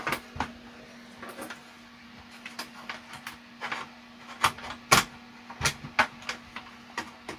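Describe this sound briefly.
Irregular plastic clicks and knocks as the black plastic disc tray and loading mechanism of a Hinari DP1 CD player is handled and pushed into its seat.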